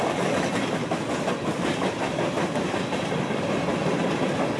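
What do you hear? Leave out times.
Coal train's gondola cars rolling past steadily, steel wheels clacking over the rail joints under a continuous rumble.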